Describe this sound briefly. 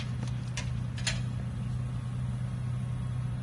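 A steady low hum like an idling engine, with a few light clicks and rustles of a small metal-and-plastic crimp ring terminal being handled on a wire.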